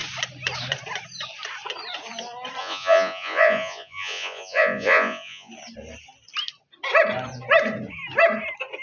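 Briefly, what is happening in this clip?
Puppies yapping in short, high-pitched barks, repeated in runs of several with brief pauses between runs.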